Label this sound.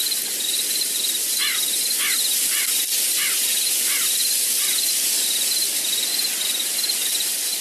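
cricket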